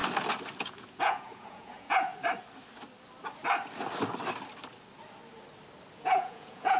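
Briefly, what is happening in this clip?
A dog barking in short barks, in small groups of two or three.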